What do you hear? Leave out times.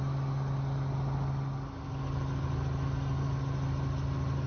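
Steady engine and rotor drone of a helicopter heard from on board, with a strong low hum throughout.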